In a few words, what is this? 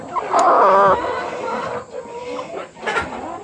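chicken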